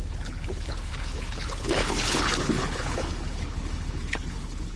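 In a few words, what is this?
sea waves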